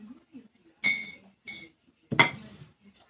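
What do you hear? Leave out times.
Glass tea glasses clinking as they are set down on the table: a string of sharp clinks.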